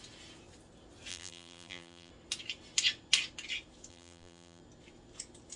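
A few light clicks and taps of a metal kitchen utensil against a stainless-steel mixing bowl, most of them between about one and a half and three and a half seconds in.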